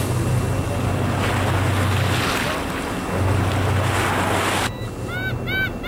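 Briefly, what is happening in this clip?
Wind buffeting the microphone and sea noise over a boat engine's low steady hum.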